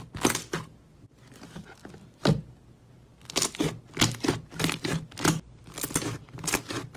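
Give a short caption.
Fingers pressing into golden slime packed with small jelly beads, making a run of soft crackles. After a short break, hands kneading and squeezing a glossy blue slime, with louder, denser crackling pops.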